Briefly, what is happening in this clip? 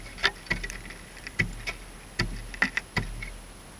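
Shovel working among broken ice in a hole cut in lake ice.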